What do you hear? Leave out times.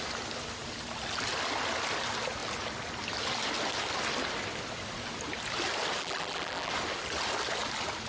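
Small waves washing up on a sandy beach.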